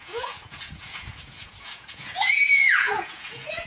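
Children playing on a trampoline: one child lets out a loud, high-pitched squeal lasting about half a second, a little past halfway, with quieter bits of children's voices before and after.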